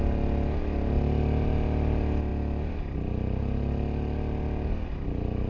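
A small engine running steadily, its pitch wavering slightly.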